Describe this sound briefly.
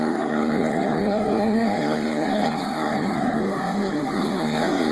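Engine and propeller of a 42% scale Yak RC aerobatic plane, a 150cc 3W two-stroke petrol engine, running at high power to hold the plane in a nose-up hover with its tail dragging low. The engine note rises and falls several times as the throttle is worked.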